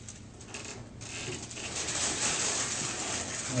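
Rustling of clothing and the padded treatment table as a person gets up from lying face down and sits on its edge: a few light clicks at first, then a steady rustling hiss that builds from about a second in.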